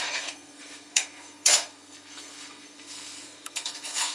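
Metal kitchen utensils clinking and knocking against a ceramic bowl and stone countertop: a few separate knocks in the first two seconds, then a cluster of clatter near the end. A faint steady hum runs underneath.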